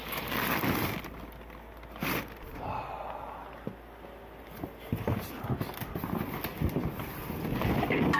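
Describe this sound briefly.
Black plastic trash bag rustling and crinkling as items are rummaged through.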